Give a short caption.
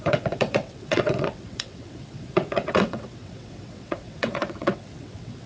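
Plastic LEGO Technic beams clicking and clattering against one another and the baseplate as a jointed whip is handled and swung, in irregular taps with a couple of longer rattles later on.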